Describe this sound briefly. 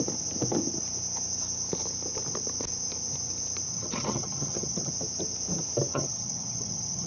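Steady high-pitched chorus of insects from the mangroves.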